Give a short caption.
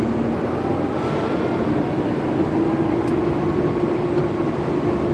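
Forklift running as it is driven.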